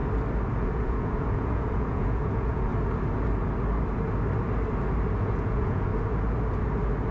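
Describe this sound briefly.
Steady cabin noise of an Airbus A220-300 airliner in flight: a constant drone of its Pratt & Whitney geared turbofan engines and rushing air.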